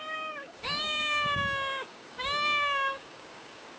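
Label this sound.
kitten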